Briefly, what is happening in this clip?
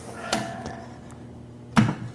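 Steel parts handled on an electromagnetic sheet metal brake.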